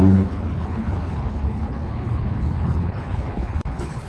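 A motor vehicle's engine running close by with a steady hum for the first half second, then a low, even rumble of cars in the parking lot and road. One sharp click comes near the end.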